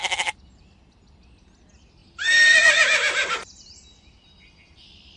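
Horse whinny, one call about a second long with a wavering pitch, beginning near the middle. It follows a short pulsing goat bleat in the first moment.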